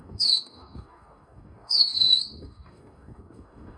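Two loud, high-pitched human whistles, each dropping slightly in pitch and then held, the second longer: a pigeon keeper whistling to his flock in flight.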